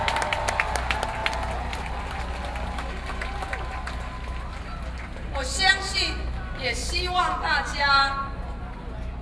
Creators of art and culture in Taiwan, Participation in protests, Sony PCM D50 + Soundman OKM II